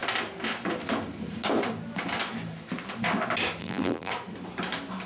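A door being opened and handled, giving a series of irregular knocks and clunks, the loudest about one and a half and three and a half seconds in.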